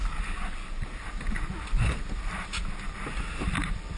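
Wheels of a gravity luge cart rolling slowly over a concrete track with a steady low rumble and some wind on the microphone, and a knock about two seconds in and a sharper one near the end.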